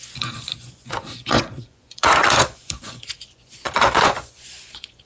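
Clear plastic blister packaging crackling and rubbing as a die-cast toy car is taken out of it. The noise comes in several short bursts, the loudest about two and four seconds in.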